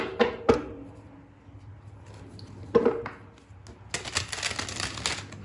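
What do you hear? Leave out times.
A deck of tarot cards being shuffled by hand.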